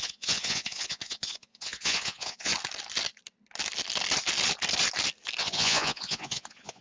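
Plastic card-pack wrapper and card sleeves crinkling and crackling as trading cards are handled, in loud irregular bursts with a few short pauses.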